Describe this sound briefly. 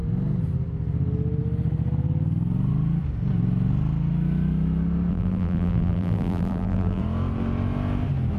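2015 Yamaha FZ-07's 689 cc parallel-twin engine with an aftermarket exhaust, accelerating hard with its pitch climbing.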